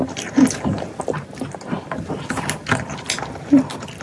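A person eating with faint chewing and biting: small scattered crunches and wet mouth clicks.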